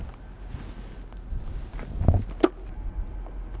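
Footsteps and handling clatter as an electric skateboard is carried along, with two sharp knocks a little past two seconds in.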